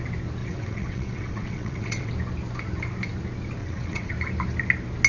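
Paintbrush being rinsed in a ceramic mug of water to wash out acrylic paint, with light water sounds and faint ticks. Near the end the brush taps the mug's rim in a quick run of sharp, ringing clinks.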